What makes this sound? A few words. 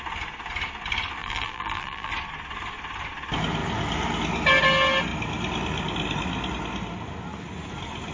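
toy tractor motor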